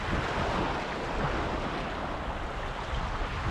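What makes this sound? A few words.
waves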